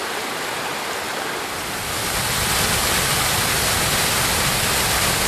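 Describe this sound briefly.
Mountain stream rushing over stones.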